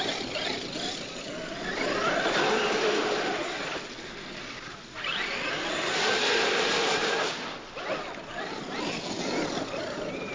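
Electric motor whine from a Traxxas X-Maxx RC monster truck's VXL-8s brushless system. It comes in three bursts of acceleration, each about two seconds long, over a constant rushing noise.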